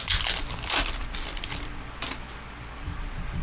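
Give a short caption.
Trading cards and their packaging being handled.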